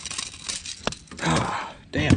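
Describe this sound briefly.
Metal clinking and jangling of fishing pliers and a jerkbait's treble hooks as the lure is worked out of a pickerel's mouth, with a few scrapes and knocks.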